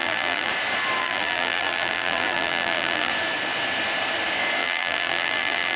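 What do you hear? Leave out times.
Jet engine of the Cannonball Express jet car running in place with the afterburner lit: a loud, steady roar with a high whine held through it.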